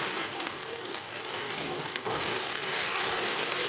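Fireworks battery shooting red comets: a dense, continuous crackling hiss full of small rapid pops.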